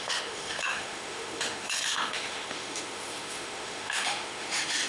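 Spoon and small steel bowl clinking and scraping against a stainless steel mixing bowl as peanut powder is tipped in. A few short clinks with a brief metallic ring, a cluster of scrapes about two seconds in and two more near the end.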